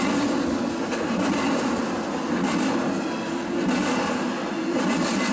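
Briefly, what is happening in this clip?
Intermodal freight train cars rolling past close by at speed: a steady loud rumble of steel wheels on rail, with repeated clicks as the wheels pass over the track.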